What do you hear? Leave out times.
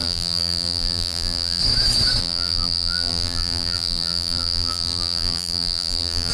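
An insect's steady, high-pitched buzz, likely a cicada or cricket, over a low hiss.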